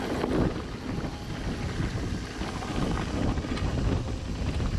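Mountain bike riding over a loose gravel track: tyres crunching on stones and the bike rattling in many small clicks, under a steady low rumble of wind on the microphone.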